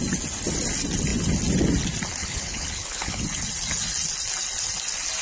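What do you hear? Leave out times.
Indian mackerel sizzling as it fries in shallow oil in an iron pan over a wood fire.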